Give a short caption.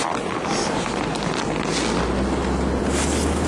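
Skis scraping and swishing over snow as a mogul skier turns down the run, in irregular bursts with a low rumble beneath.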